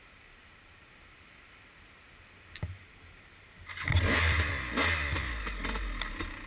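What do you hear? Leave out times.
Dirt bike ridden over a rough forest trail, heard from a helmet camera: wind rumble on the microphone and knocks from bumps over the engine.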